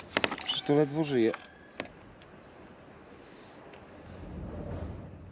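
A few sharp plastic clicks as the broken trunk-lid handle trim is handled, then a low rumble that swells and fades near the end.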